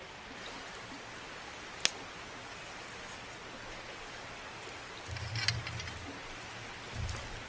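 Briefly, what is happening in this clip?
Steady rush of flowing river water, with a few pops from the wood campfire.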